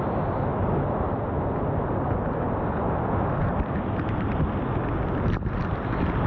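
Loud, steady rush of fast-flowing creek water in a rain-swollen canyon.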